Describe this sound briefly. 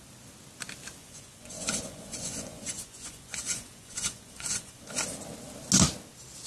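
Plastic toy screwdriver and plastic bolts being handled and turned in a plastic toy board, making a run of small irregular clicks and rubbing.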